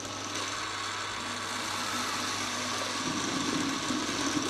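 Stand-mixer blender attachment running, its motor humming steadily as it blends frozen raspberries with hot sugar syrup into a sorbet. The churning gets a little fuller and louder about three seconds in.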